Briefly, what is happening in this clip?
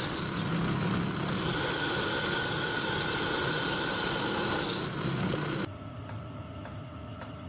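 Pillar drill drilling holes in a cast iron valve chest cover.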